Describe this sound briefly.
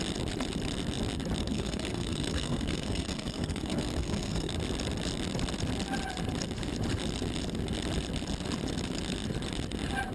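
Wind buffeting an action camera's microphone along with the rumble and rattle of mountain bike tyres on a dirt and stony trail, a loud steady noise throughout.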